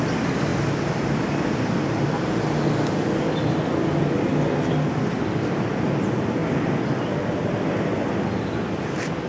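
Steady low rumble of distant city traffic, mixed with wind on the microphone.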